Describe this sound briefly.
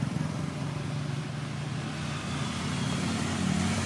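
Road traffic: three motor vehicles pass one after another, each a swell of engine hum and tyre hiss that rises and fades away.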